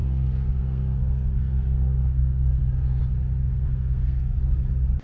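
A steady low engine-like hum with several pitched layers, cutting off abruptly about five seconds in and leaving only faint outdoor background noise.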